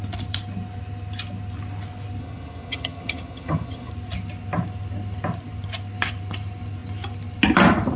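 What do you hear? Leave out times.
Scattered knocks and clatters of a chef's knife and a chicken leg on a wooden chopping board during deboning, over a steady low hum.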